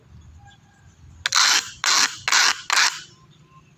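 Four short scraping strokes of a metal coffee can's cut end rubbed against asphalt, about two and a half a second, starting a little over a second in: the edge is being smoothed after the can's end has been ground off on the road.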